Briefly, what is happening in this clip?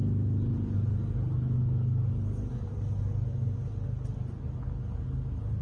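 Bumblebee buzzing close to the microphone.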